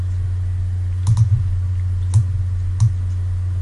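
Computer mouse clicks: a quick double click about a second in, then two single clicks, over a steady low electrical hum.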